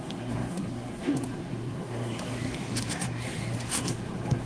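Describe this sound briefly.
Screwdriver work on the opened Epson L120 inkjet printer's plastic and metal chassis: scattered small clicks and taps with a few sharper knocks, over a steady low hum.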